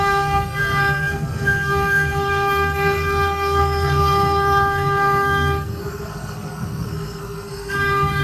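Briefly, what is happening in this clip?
Stone CNC router spindle running with a steady high whine as its bit engraves a small stone workpiece.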